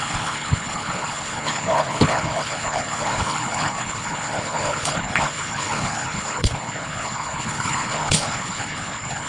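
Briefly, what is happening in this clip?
Outdoor ambience of insects: a steady high drone over a low hiss.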